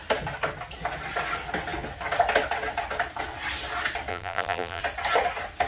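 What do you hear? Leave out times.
A utensil stirring a wet gravy mix in a bowl, making irregular light scrapes and taps against the bowl.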